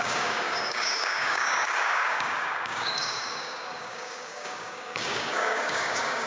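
Basketballs bouncing on a hardwood gym floor, with short high-pitched sneaker squeaks, during a shooting workout.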